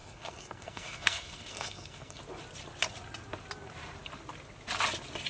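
Hands working herbs and seasoning into a whole fish in a stainless-steel bowl: soft wet rustling and scattered light clicks, with a louder rustle near the end.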